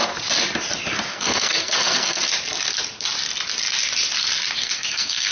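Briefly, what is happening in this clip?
Crinkling plastic packing and the plastic paper trays of a new Epson XP-4100 inkjet printer being handled during unpacking.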